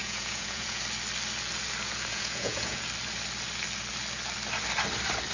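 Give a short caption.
Thin-sliced ribeye frying in oil in a cast-iron skillet, a steady sizzle.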